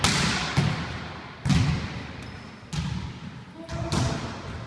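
Volleyballs being hit and landing on a wooden gym floor: about six sharp smacks at irregular intervals, each echoing in the hall.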